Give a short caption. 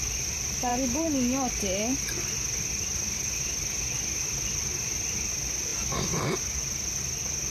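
Crickets chirring with a high, steady tone.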